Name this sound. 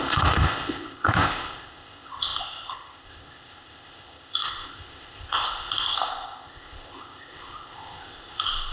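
computer mouse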